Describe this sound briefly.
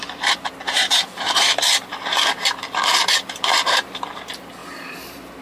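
Plastic straw stirring a blended iced frappuccino in a plastic cup with a domed lid.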